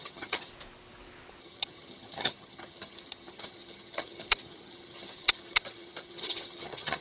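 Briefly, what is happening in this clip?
A person moving about on a bed: short rustles of bedding and scattered clicks, coming in irregular bursts over a steady faint hum.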